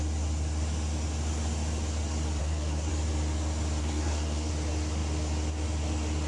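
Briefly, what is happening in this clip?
A light single-engine propeller aircraft's engine and propeller drone steadily in cruise, heard from inside the cabin: a loud low hum with steady tones above it and a hiss of rushing air.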